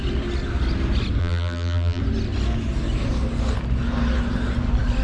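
A distant engine droning steadily over a low rumble, its pitch shifting slightly.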